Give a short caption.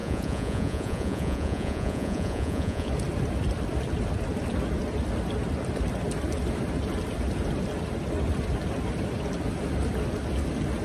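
Steady rushing noise of running water with a low wind rumble on the microphone, and no distinct events.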